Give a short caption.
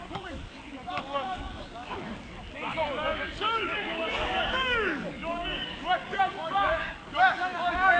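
Voices shouting and calling to one another across a rugby league pitch during open play, overlapping in short bursts.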